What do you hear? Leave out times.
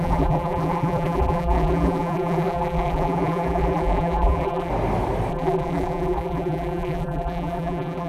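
Alstom Metropolis C830 metro train running through a tunnel, heard from inside the car.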